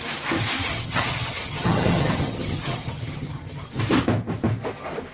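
Hand scooping dry chocolate crumbs from a plastic tub and pressing them onto the frosted side of a cake, the crumbs rustling and scraping with loose bits falling back into the tub. A couple of soft knocks, near the start and about one and a half seconds in.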